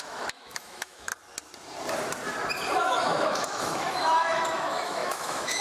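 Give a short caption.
Badminton rally in a large hall: sharp knocks of rackets striking the shuttlecock and shoes on the court floor, over a steady crowd chatter.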